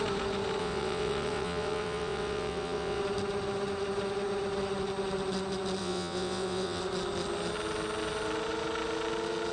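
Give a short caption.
Emax Nighthawk 250 racing quadcopter's brushless motors and propellers whining steadily, heard from on board.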